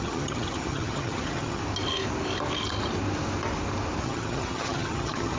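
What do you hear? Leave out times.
Metal fork clinking and scraping against a ceramic bowl while twirling noodles.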